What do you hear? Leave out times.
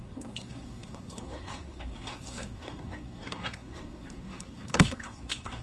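Close-miked eating of spicy braised river snails: wet chewing and smacking, with frequent irregular sharp clicks as the snail meat is picked out and bitten.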